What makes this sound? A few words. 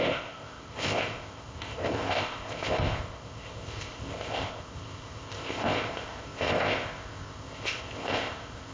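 karate gi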